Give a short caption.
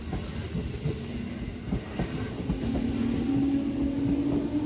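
Electric multiple-unit train running past along the platform, its wheels clacking over the rail joints under a broad rumble.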